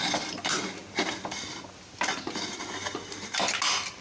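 Pressure cooker lid being unlocked and lifted off: a handful of sharp metal clicks and knocks as the lid handle is turned and the lid is worked free of the rim. The loudest clack comes near the end.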